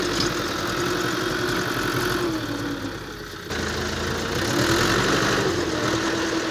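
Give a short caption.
Farm tractor engine running under load while blading wet mud, its note rising and falling as it works.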